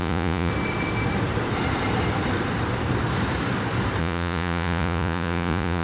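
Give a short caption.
Steady low rumble of a regional train hauled by an E464 electric locomotive.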